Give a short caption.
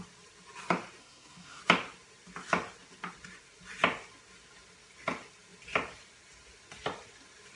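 Chef's knife chopping a green pepper into chunks on a cutting board.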